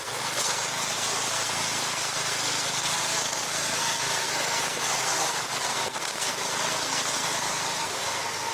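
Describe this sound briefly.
Small motorcycle engine of a tuk-tuk (remork) running steadily as it pulls the passenger carriage through the street, with passing scooters in the street noise.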